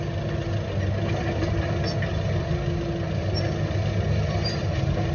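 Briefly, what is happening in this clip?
Komatsu PC200-8 hydraulic excavator's six-cylinder turbodiesel running steadily with a constant low hum while the machine moves and works its arm.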